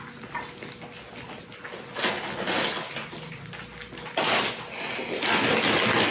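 Three-week-old French bulldog puppies lapping and smacking food off silicone lick mats, a dense irregular crackle of many small licks, faint at first and growing louder about halfway through.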